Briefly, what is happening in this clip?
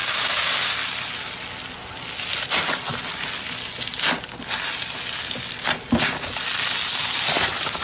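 Floam slime, full of tiny foam beads, squeezed and stretched by hand: a dense crunchy crackling with many sharp pops.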